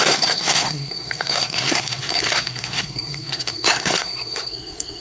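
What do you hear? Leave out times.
Plastic mailer and packing tape crinkling and tearing in short rustles and snaps as a parcel is torn open by hand.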